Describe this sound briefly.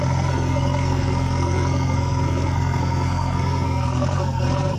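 Birds chirping.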